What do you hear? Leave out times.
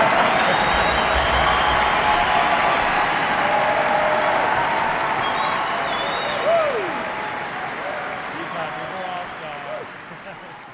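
A large audience applauding and cheering, with shouts rising above the clapping.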